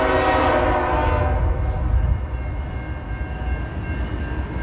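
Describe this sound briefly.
CN freight locomotive's horn sounding the grade-crossing signal.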